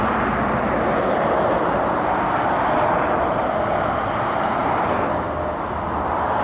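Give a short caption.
Heavy lorries and cars passing on a dual carriageway: a continuous rush of tyre and engine noise that swells and fades as each vehicle goes by.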